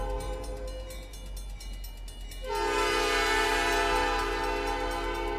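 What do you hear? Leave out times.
Diesel locomotive running light.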